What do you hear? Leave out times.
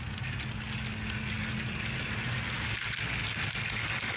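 Battery-powered Bachmann G-scale hand car running on garden railway track.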